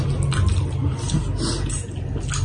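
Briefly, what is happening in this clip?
People chewing and slurping spicy instant noodles at close range, with many short wet clicks of mouths and lips.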